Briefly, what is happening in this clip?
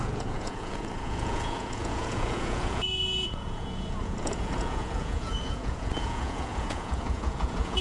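Honda SP Shine 125 single-cylinder motorcycle running on the move, a steady low rumble of engine and wind noise.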